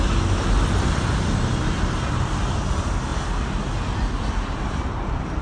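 Steady outdoor rumble of road traffic, an even noise heaviest in the low end, with no distinct events.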